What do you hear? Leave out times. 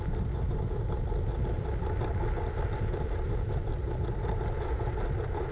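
Riding noise from a scooter: a steady low rumble of wind and road noise on the action camera's microphone, with a steady hum over it.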